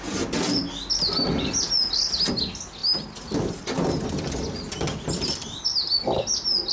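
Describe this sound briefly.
A ribbed clear plastic cold-frame lid scraping and knocking against the frame's wooden edges as it is lifted and slid into place.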